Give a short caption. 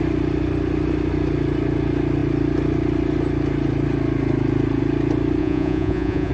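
CFMoto CForce 500 ATV's single-cylinder engine running steadily at a cruise, with tyres rolling over a rocky dirt trail.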